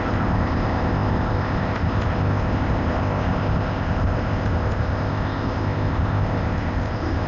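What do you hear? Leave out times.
Jet aircraft engines running steadily: a thin high whine over a broad low rumble, with no rise or fall.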